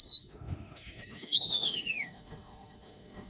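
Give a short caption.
Loud two-finger whistling by a pigeon keeper: one short falling whistle.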